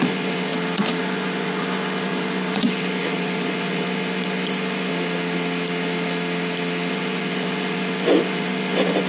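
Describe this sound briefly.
Scattered computer mouse clicks, a dozen or so at irregular intervals, as the on-screen sliders are set.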